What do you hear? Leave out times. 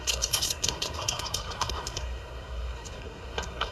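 Scattered light clicks and ticks of a pentalobe P2 precision screwdriver working the tiny antenna-cable screws out of a 2019 16-inch MacBook Pro, with a couple of brief runs of quicker ticking, over a low steady hum.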